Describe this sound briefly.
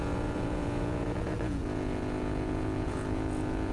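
Motorcycle engine running under way, loud and steady.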